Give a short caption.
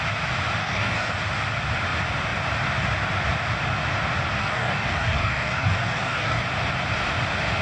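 Antonov An-124-100's four Lotarev D-18T turbofan engines running steadily while the freighter holds on the runway before its take-off run: an even jet hiss and whine that neither rises nor falls.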